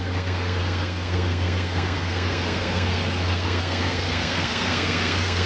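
Steady low hum under a wash of street noise, with the hiss of a car's tyres on a wet, slushy road growing louder near the end as the car approaches.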